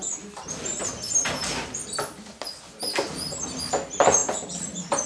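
Barbet puppies playing together, making many short high-pitched squeals and yips, with bursts of scuffling and clatter; louder cries about one and a half seconds in and again after four seconds.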